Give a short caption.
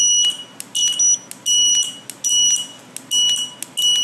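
Piezo buzzer on a 12-channel RF relay receiver board beeping while the board is being set to momentary mode: one long high beep.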